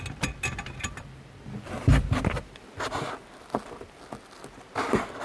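Fingers handling a small plastic wiring connector and its wires: faint rustling and a run of small clicks, with a louder bump about two seconds in.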